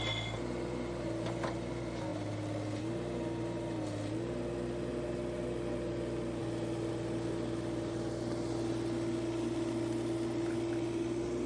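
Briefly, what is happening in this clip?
Mini excavator engine running steadily at working revs, its pitch sagging briefly several times and recovering as the machine takes load while digging and moving.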